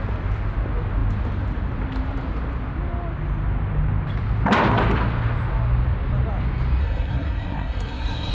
Central Area, Cluj-Napoca, Rumänien - Cluj, Piata Unini, construction of a scating rink
At the Piata Unini. The sound of the construction of a wooden platform for the winter scating rink reverbing on the big central square.
international city scapes - topographic field recordings and social ambiences